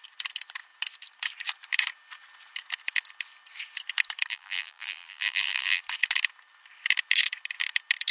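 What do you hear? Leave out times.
Small metal clicks, taps and short scrapes of a hand tool working on an amplifier's metal parts and heatsink while a Darlington power pack is freed. There is an uneven run of sharp clicks.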